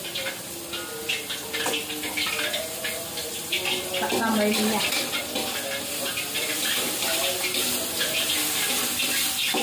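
A spatula scraping and stirring food in a pan as it sizzles in hot oil, in many short strokes. There is a louder clatter of utensil against pan about four seconds in.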